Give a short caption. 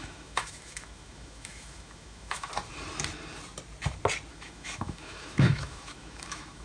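Soft paper rustling and small taps as torn newspaper strips are handled and pressed down on a table.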